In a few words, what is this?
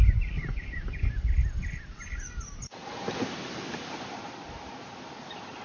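bird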